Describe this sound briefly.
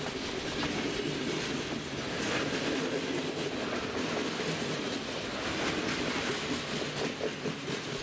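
Freight train cars (boxcars and tank cars) rolling past, a steady noise of steel wheels on rail with repeated clacks from the wheels.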